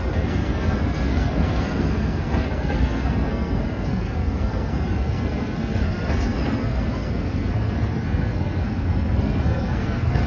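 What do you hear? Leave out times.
Double-stack intermodal well cars of a freight train rolling past: a steady rumble of steel wheels on the rails, with occasional clicks and a faint high tone that comes and goes.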